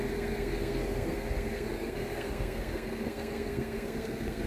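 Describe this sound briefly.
Scania R truck's diesel engine running steadily while its loader crane is worked, the boom moving under hydraulic power.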